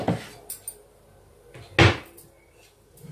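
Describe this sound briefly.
Kitchen items being handled beside the stove.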